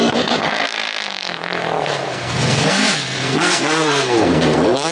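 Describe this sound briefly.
Rally cars driven flat out on a stage, engines revving hard up and down through gear changes.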